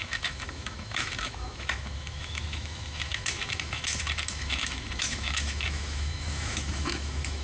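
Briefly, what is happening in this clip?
Irregular metallic clicks and clinks of small seat-mounting hardware, quarter-20 bolts and washers, being handled and started by hand on a golf cart's seat frame, with the frame and wire basket rattling.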